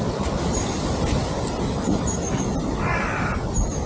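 A crow cawing: one harsh call about three seconds in and another starting at the very end. Faint short high chirps of a small bird sound now and then.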